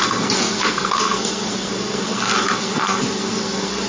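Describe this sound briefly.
Small plastic treat ball holding a few papaya treats, pushed and rolled by a rabbit: irregular light clicks and taps in short clusters.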